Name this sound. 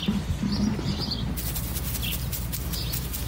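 bird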